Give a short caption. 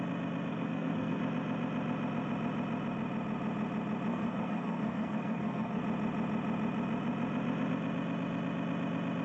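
Simulated diesel engine sound from an RC model truck's sound module, running steadily.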